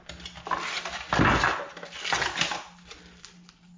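Frozen vacuum-sealed fish packets being handled and pulled out of a cardboard box: plastic rustling and crinkling, with a solid knock about one and a half seconds in.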